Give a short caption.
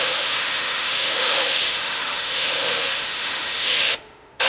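Airbrush spraying in long hissing passes that start and stop sharply.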